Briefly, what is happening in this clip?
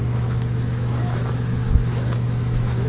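A steady low hum.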